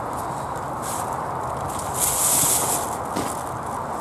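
Hands rummaging through loose potting compost on a plastic tarp, with a louder crinkle of a plastic carrier bag for about a second in the middle as a potato goes into it.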